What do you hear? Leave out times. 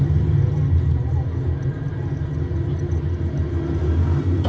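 A steady low rumble.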